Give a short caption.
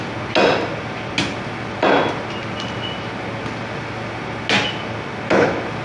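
Cleaver chopping through beef ribs on a thick round wooden chopping block: about a dozen sharp chops at an uneven pace.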